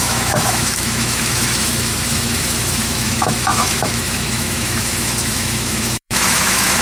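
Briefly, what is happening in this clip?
Steak, shrimp, peppers and onions frying faintly in a pan with marinade just poured over them.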